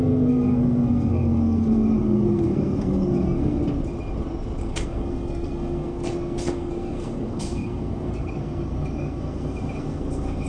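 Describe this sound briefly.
On-board sound of a Mitsubishi Fuso Aero Midi MK bus's 6M61 inline-six diesel.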